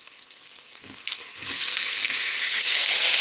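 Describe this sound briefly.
Mutton and fresh coriander sizzling loudly in hot oil in a stainless steel pot, with the scrape of a stirring spoon.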